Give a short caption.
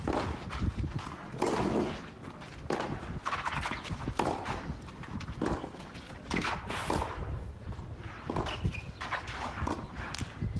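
Tennis balls struck with rackets in a baseline practice rally on a clay court.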